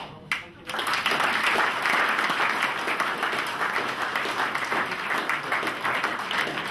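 Audience applauding: two single claps, then full applause breaking out about half a second in and tapering off slightly near the end.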